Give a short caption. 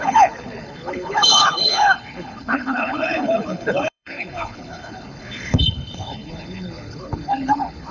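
Voices calling and shouting across an outdoor football pitch, with background chatter.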